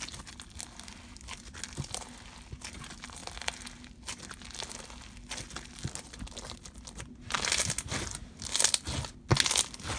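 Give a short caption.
White glue slushie slime packed with hard plastic slushy beads, stretched and squeezed by hand.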